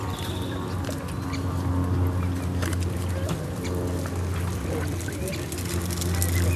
Whiteknights Lake, Reading, UK - The public welcoming the arrival of six beautiful cygnets
This is the sound of six cygnets, recently born to a pair of swans whose nest is up in the top lake. Their tiny sounds and beautiful little fluffy bodies hold huge appeal for everyone who is excited about the arrival of spring. Many people were taking photos of the swans and stopping to admire the little family. Recorded with a pair of Naiant X-X microphones.